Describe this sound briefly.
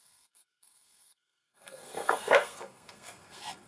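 Bowl gouge cutting the outside of a wooden bowl spinning on a lathe at about 870 RPM.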